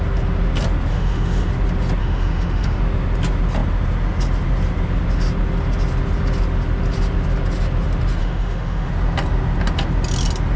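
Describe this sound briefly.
Steady low rumble of a nearby idling engine, with a faint hum that comes and goes.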